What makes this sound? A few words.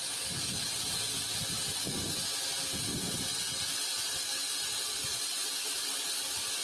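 steam locomotive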